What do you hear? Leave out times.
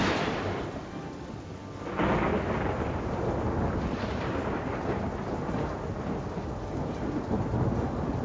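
Thunderstorm: rolling thunder rumbles over steady rain.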